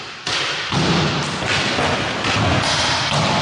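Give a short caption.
Skateboard rolling on indoor park ramps, the wheels rumbling.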